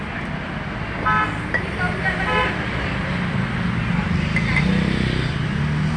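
Road traffic: two short vehicle horn toots, about a second in and again about two and a half seconds in, over a steady low engine rumble.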